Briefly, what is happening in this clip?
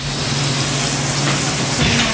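Slices of pork and beef sizzling on an electric tabletop grill: a steady frying hiss with a low hum underneath.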